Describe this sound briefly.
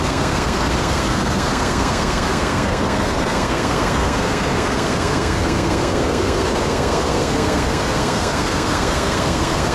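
Waterfall pouring into a rock grotto: a loud, steady rush of falling water.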